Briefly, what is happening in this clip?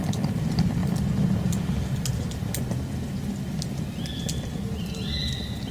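Rain falling on woodland foliage.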